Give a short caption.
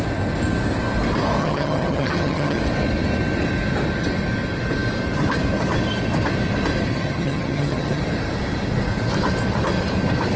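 Freight train boxcars and tank cars rolling past close by: a steady rumble of steel wheels on rail with clicks over the joints.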